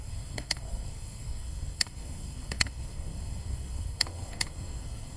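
Computer mouse buttons clicking: about nine sharp clicks at irregular intervals, some in quick pairs, over a low steady hum.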